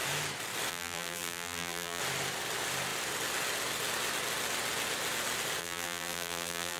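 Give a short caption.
Supercharged Pontiac V8 drag-racing engine running loud.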